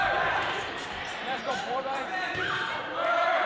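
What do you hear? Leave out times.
Volleyball rally in a large gym: the ball struck and bouncing on the hardwood floor amid players' shouted calls.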